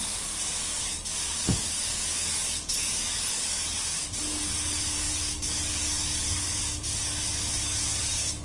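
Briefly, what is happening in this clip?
Air spray gun spraying rubber-based contact adhesive.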